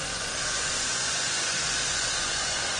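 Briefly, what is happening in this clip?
An electric blower motor running steadily with a rushing noise and a few steady whining tones.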